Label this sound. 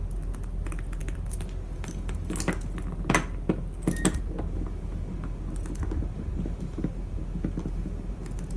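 budgie pecking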